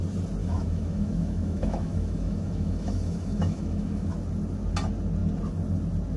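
A slotted metal spatula stirring onions, tomatoes and green chillies as they sauté in an aluminium karahi, with a few sharp scrapes against the pan. A steady low hum runs underneath.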